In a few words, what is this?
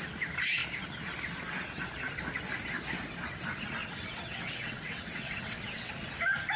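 rooster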